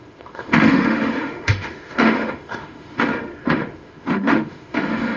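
Spring doorstop being bitten and pulled by an English Bulldog puppy, twanging and rattling about eight times, each twang ringing briefly and dying away.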